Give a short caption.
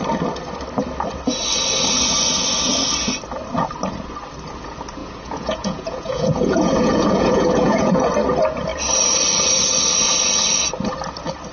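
Scuba diver breathing underwater through an open-circuit regulator.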